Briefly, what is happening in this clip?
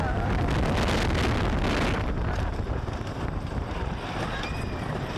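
Wooden roller coaster train rattling and rumbling along its track, with wind on the microphone.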